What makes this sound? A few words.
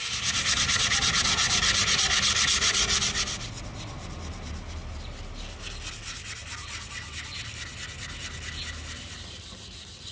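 sander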